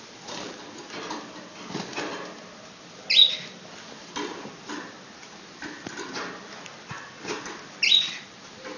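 Pet canaries in a wire cage: two short, sharp chirps about four and a half seconds apart, over faint tapping and rustling as the birds hop and flutter about the cage.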